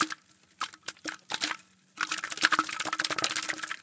Recorded two can / tins with beer